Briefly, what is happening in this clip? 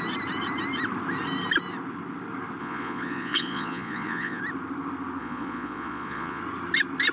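Peregrine falcons calling in a nest box: a scatter of short, sharp, high calls, a few of them loud and two coming in quick pairs, with fainter wavering calls between. A steady hum runs underneath.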